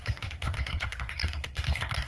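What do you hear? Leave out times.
Continuous fast typing on a plateless MK870 TKL mechanical keyboard with stock Gateron Baby Raccoon linear switches, tape and coin-weight mods and PBT Cherry-profile keycaps.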